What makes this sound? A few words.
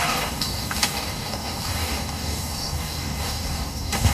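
insects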